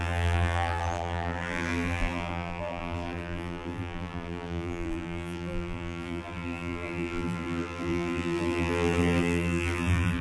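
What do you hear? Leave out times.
Street traffic with two motor vehicles passing close by, engines swelling and fading.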